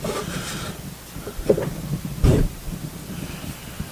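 Workshop handling noise: a metal diamond-plate panel being set on edge and moved about on a wooden workbench, with small knocks and a dull thump about two and a half seconds in.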